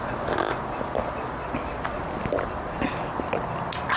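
Someone drinking from a mug: a few soft sips and swallowing gulps with small clicks, spaced out over several seconds.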